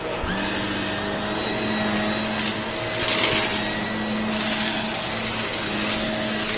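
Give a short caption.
Vacuum cleaners running in short spliced clips, each a steady motor whine at its own pitch.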